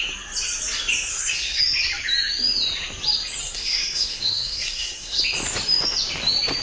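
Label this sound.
bird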